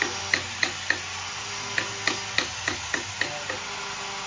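Paintbrush dabbing wet finish into carved wood: a run of quick, light taps, about two to three a second, pausing briefly about one and a half seconds in and again near the end.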